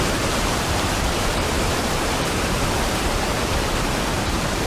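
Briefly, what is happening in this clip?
Steady, loud rush of a fast mountain river running white over boulders.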